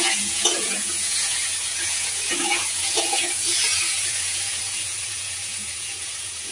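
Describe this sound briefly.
Chopped vegetables sizzling in oil in a frying pan while being stirred with a spatula, which scrapes and knocks against the pan now and then.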